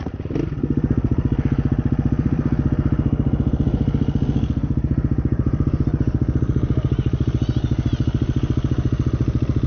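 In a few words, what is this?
dirt bike engine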